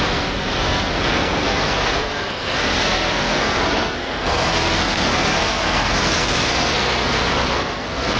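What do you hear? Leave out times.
Steady rushing noise heard from inside a moving car on a rain-soaked road: tyres running through standing water, with rain and wind against the car.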